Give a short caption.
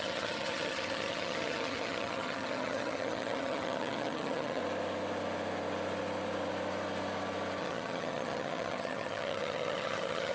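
Minneapolis-Moline G-1350 tractor engine idling steadily, a deep even hum with no change in speed.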